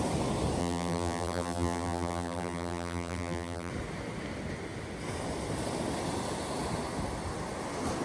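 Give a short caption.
Ocean surf.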